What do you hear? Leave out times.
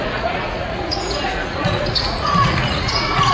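A basketball being dribbled on a hardwood gym floor.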